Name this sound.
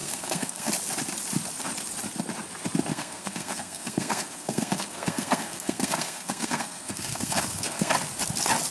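horse hooves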